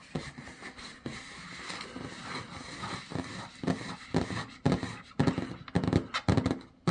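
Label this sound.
claws scratching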